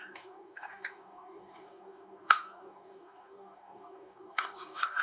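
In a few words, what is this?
radio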